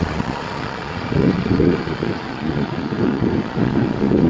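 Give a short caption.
Wind buffeting the microphone.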